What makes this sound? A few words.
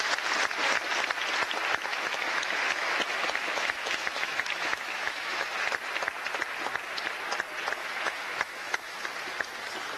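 applause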